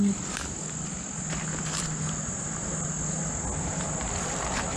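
Steady, high-pitched chirring of a summer insect chorus, with one sharp click about half a second in.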